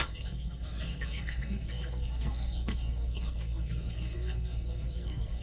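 Crickets chirping in a steady, fast-pulsing high trill, with shorter falling chirps mixed in. A metal ladle knocks against the cooking pot twice, once just after the start and once near the middle.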